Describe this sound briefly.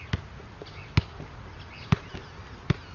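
A soccer ball being juggled on one foot.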